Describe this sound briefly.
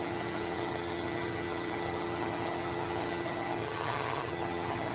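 Wild Badger backpack leaf blower's two-stroke engine running steadily at a constant pitch while blowing leaves.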